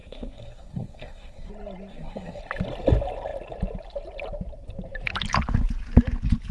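Muffled underwater sound from a camera submerged beneath a sailboat's hull: low sloshing rumble and gurgling water. Near the end the camera breaks the surface and there is splashing.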